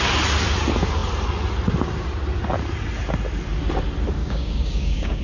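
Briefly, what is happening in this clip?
A car drives past on a wet road.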